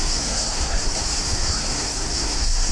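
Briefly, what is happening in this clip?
Outdoor tennis-court ambience between points.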